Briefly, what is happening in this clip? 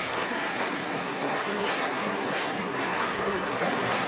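A MEMU electric train's coach and wheels, heard from aboard, running into a station platform: a steady rumble and clatter over rail joints.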